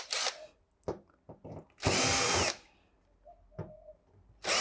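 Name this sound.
cordless drill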